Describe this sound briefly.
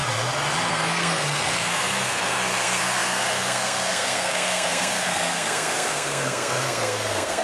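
International light pro stock pulling tractor's turbocharged diesel engine running hard under load as it drags a weight-transfer sled.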